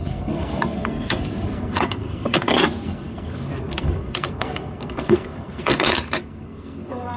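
Screwdrivers clicking, tapping and rattling against the metal shafts and linkages under an old sewing machine during disassembly: scattered sharp clicks with two short bursts of rattling clinks, about two and a half seconds in and again around six seconds.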